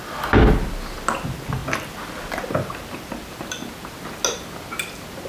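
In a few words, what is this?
fork and plate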